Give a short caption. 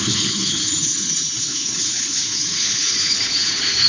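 A jet turbine engine fitted to a minivan running with a high whine over a steady rumble.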